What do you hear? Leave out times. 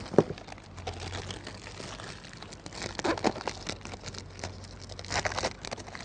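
KitKat wrappers being opened by hand: the paper outer wrapper and the inner aluminium foil crinkle and tear in irregular bursts as each bar is peeled out.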